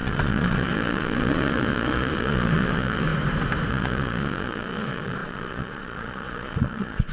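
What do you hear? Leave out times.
Wind buffeting a helmet camera's microphone during a descent under an open parachute canopy: a steady rushing rumble with scattered clicks.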